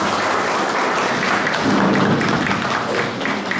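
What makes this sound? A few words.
applause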